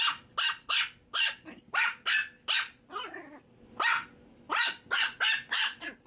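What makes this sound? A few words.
dog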